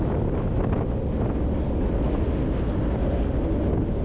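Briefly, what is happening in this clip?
Steady rumble and rattle of a freight train rolling along, heard from inside a freight car, with wind on the microphone.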